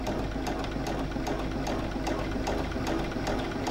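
Domestic sewing machine stitching free-motion at a steady speed with a darning foot, its motor humming under an even run of needle clicks. It is sewing cable stitch: thick thread wound in a drop-in bobbin with no bobbin tension.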